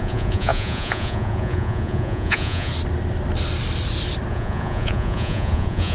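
Aerosol spray-paint can sprayed in four short bursts of hiss over a steady low rumble.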